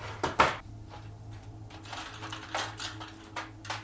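Hands rummaging through a metal tin of sweets and lollipops: a run of small clicks and rattles of sweets against the tin, with the loudest clack about half a second in.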